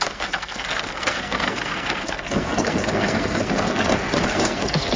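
Horse-drawn covered wagon moving along: a busy rattling clatter of the wagon with hoofbeats, growing louder about halfway in.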